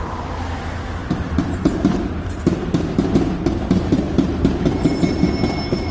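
Marching protest crowd with rhythmic percussion: sharp beats, several a second, start about a second in and run on over a steady low street hum.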